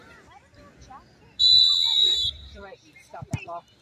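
Referee's whistle blown once in a single steady high blast of about a second, the signal for a penalty kick to be taken in a shootout. A short sharp thump follows near the end.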